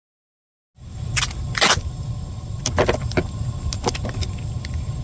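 Clear packing tape pulled off its roll and pressed down over a cracked phone screen, starting about a second in: a sharp rip of tape just under two seconds in, then crackles and rubbing as the fingers smooth it onto the broken glass.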